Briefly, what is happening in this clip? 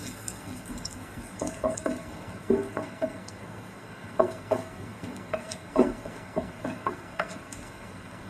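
Cumin seeds sizzling in hot oil in a non-stick frying pan, the tempering stage where the seeds splutter, while a wooden spatula stirs and scrapes and taps against the pan.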